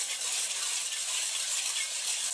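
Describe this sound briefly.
Continuous rattling and clanking from a group of straw-skirted devil maskers on the march.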